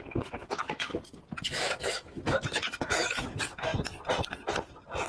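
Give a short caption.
Close-miked eating of braised chicken feet: biting and chewing, heard as a dense, irregular run of mouth clicks and smacks.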